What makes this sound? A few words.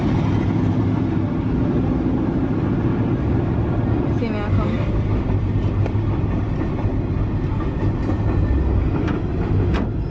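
train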